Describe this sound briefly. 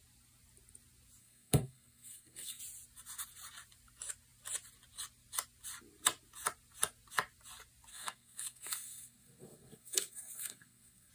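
Light clicks and handling noises of hands working a small bottle of gold paint and a paper palette on a cutting mat.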